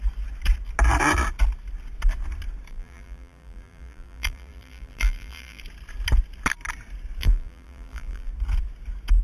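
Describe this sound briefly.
Ice axes and crampon points striking into ice, irregular sharp chops and crunches as the climber swings the tools and kicks in, some strikes longer and crunchier than others.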